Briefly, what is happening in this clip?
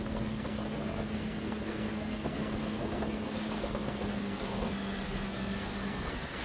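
Jet ski engine running at a steady cruising pitch, with wind buffeting the microphone and water rushing past the hull.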